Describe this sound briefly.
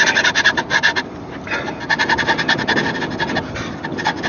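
Hand saw cutting the teeth of a small plywood ratchet wheel in a series of quick back-and-forth strokes.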